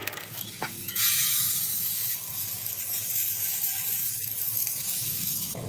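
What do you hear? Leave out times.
Wood fire crackling in a brick oven.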